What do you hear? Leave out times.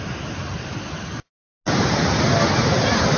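Steady rushing of mountain water running down a rocky slope.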